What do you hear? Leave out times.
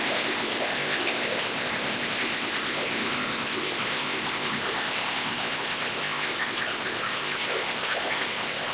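Steady rush of running water, an even unbroken hiss that holds the same level throughout.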